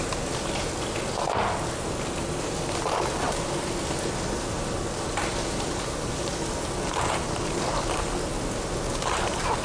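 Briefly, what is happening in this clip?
Steak sizzling steadily in a cast-iron skillet, with about six separate knocks of a Chinese cleaver chopping romaine lettuce on a cutting board.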